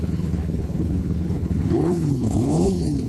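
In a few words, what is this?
motorcycle engine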